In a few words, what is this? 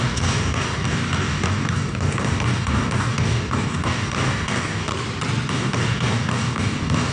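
basketball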